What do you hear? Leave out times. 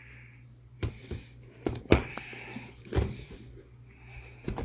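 Handling noise of Nike LeBron 20 basketball sneakers being picked up and turned over: a series of sharp knocks and bumps.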